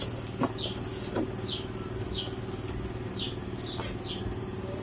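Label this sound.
bird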